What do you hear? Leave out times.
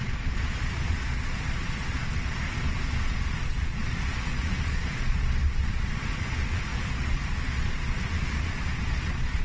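Inside a bus cruising on an expressway in heavy rain: a steady low rumble of engine and tyres, with a hiss of tyres on the wet road and rain. A brief low thump comes a little past the three-quarter mark.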